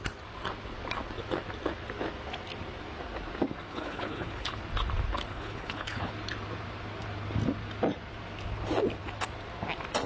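Close-miked chewing and wet mouth clicks of a person eating noodles, with loud slurps of the noodles being sucked in near the end. A steady low hum runs underneath.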